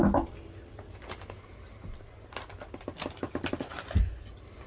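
Foil-lined chip bag crinkling in scattered small crackles as a hand rummages in it and tips it, with a soft low thump about four seconds in.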